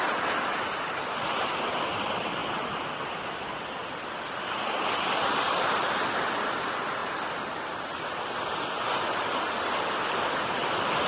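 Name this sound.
ocean waves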